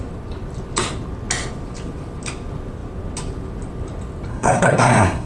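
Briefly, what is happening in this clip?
Close-miked eating mouth sounds: scattered wet lip smacks and clicks.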